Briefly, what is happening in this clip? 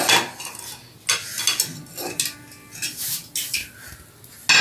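Aluminium pressure cooker lid clinking and clanking against the cooker's rim and a metal utensil as it is worked loose and lifted out. Several separate clinks.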